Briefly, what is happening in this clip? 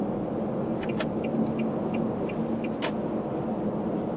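Steady road and tyre noise with engine hum inside a car's cabin while driving at expressway speed.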